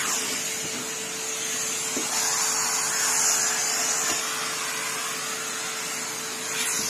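Numatic Henry vacuum cleaner running steadily: a constant hum with a high hiss of air.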